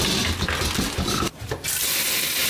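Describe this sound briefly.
Kitchen tap running steadily into a stainless steel sink, the water splashing over hands and a bowl as fresh seafood is rinsed.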